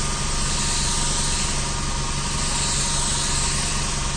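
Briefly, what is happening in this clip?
Airbrush spraying paint: a steady hiss that swells and eases in long surges as the trigger is worked, over a steady hum.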